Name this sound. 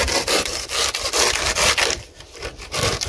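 sawing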